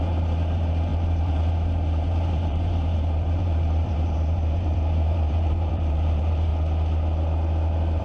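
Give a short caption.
A vehicle engine running at a steady speed: a constant, loud low drone that holds the same pitch throughout.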